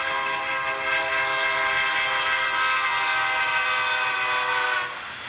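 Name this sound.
train horn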